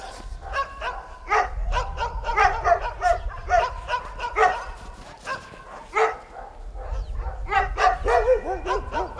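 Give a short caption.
Several mixed-breed dogs barking, many short barks overlapping one another.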